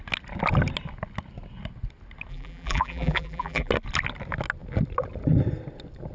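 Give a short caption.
Underwater handling noise of spearfishing gear: irregular clicks and knocks of the spear shaft and metal stringer clips, with gurgling and sloshing water, heard muffled through a camera's underwater housing as a speared grouper is worked onto the stringer.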